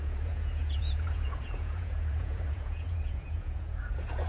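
Scattered faint bird chirps over a steady low rumble, with a louder brief call near the end.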